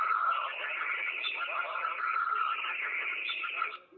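Handheld two-way radio's speaker playing received analog FM audio: a steady, tinny hiss with faint garbled voice in it. It drops away at the very end.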